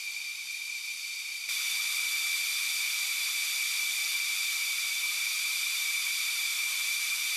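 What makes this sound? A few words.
jet engine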